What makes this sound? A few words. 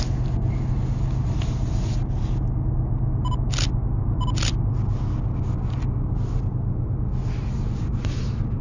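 ambient noise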